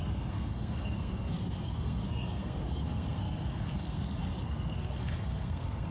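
Steady low rumble of background noise with faint, short chirps repeating throughout, like birds calling.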